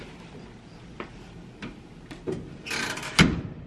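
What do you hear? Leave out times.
Clothes being handled and rustled.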